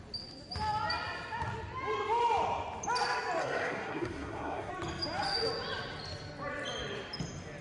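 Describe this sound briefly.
A basketball being dribbled on a hardwood gym floor.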